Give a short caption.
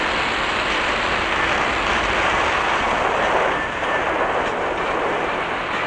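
A Honda PCX scooter under way: steady wind and road noise on the mounted camera's microphone.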